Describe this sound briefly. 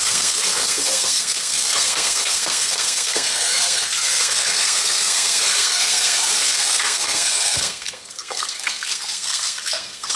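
Kitchen tap running hard onto cooked thin wheat noodles in a mesh strainer in a stainless steel sink, rinsing them cold.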